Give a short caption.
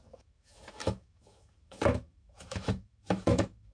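Cardboard mechanical hand being worked.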